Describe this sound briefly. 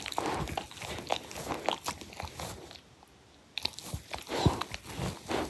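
A dachshund chewing and gnawing a plush soft toy: irregular soft crunches and wet mouthing of teeth working the corduroy fabric and stuffing.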